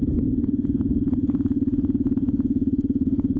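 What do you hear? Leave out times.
Trail motorcycle's engine running steadily at low speed under the rider, with a rapid pulsing beat and light ticks and rattles.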